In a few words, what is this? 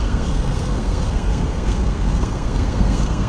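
bicycle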